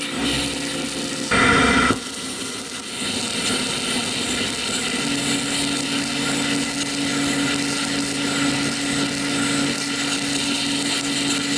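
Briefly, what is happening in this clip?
Sandblasting cabinet nozzle blasting rust off a steel axe head: a steady hiss of air and abrasive.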